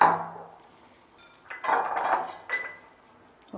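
Utensils clinking and scraping against a pressure cooker pot: a sharp metallic clatter with a brief ring about a quarter second in, then a second spell of scraping and clinking about two seconds in.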